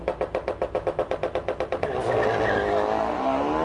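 Drag cars at the start line: an engine held against its rev limiter stutters in rapid pulses, about ten a second, for roughly two seconds, then the cars launch and their engines climb in pitch as they accelerate away.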